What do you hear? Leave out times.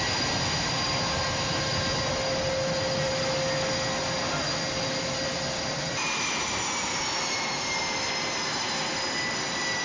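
F/A-18-family strike fighter's jet engines whining steadily at idle with a rushing exhaust.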